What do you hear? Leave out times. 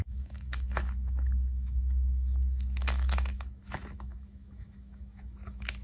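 Thick orange slime squeezed and pulled apart in the hand, giving irregular crackling and crunching pops as it stretches and tears, over a low steady rumble.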